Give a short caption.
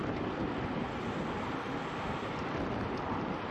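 Loud, steady wind noise buffeting the microphone of a handlebar-mounted camera on a road bike riding at speed.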